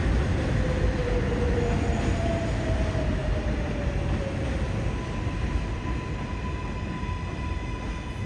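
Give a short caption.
R188 subway cars of the 7 train running through an elevated station: heavy rumble of wheels on rail under a steady electric motor whine.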